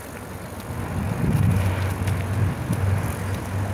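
Garbage truck's engine as it approaches down the street: a low, steady hum that comes in about one and a half seconds in and grows louder.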